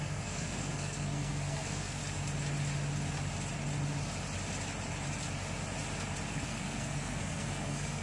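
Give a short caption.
An ODB 650 trailer-mounted leaf vacuum running steadily, its engine hum under the rush of the fan.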